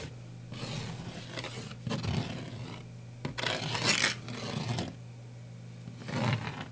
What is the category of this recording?
Sound effects > Human sounds and actions